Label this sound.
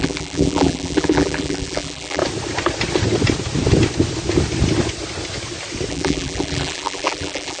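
rooster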